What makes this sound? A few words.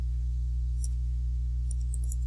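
computer keyboard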